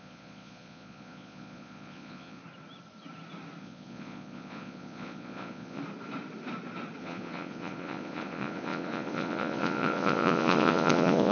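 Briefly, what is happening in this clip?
A 5-inch gauge live steam locomotive passing.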